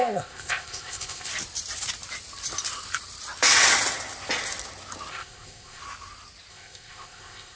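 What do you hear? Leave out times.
Dogs whimpering and yipping in excitement at a wire-mesh fence, eager to be let into the play yard.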